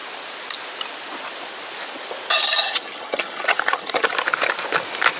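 A Mountain House freeze-dried meal pouch being handled and its top folded to seal it. There are a few light clicks at first, a short rustle just under two and a half seconds in, then irregular crinkling crackles through the second half as the pouch top is worked shut.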